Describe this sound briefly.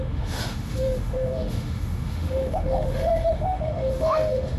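A dove cooing repeatedly: short, low notes that fall slightly, coming in runs of two or three, over a steady low background rumble.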